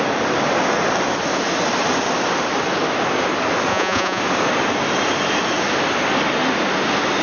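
Boeing 747-400 jet engines at takeoff power, heard from across the airfield as a steady, even rushing noise that does not change.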